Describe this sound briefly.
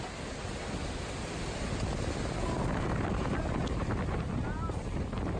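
Severe thunderstorm winds, thought to be a downburst, blowing hard and buffeting the phone's microphone.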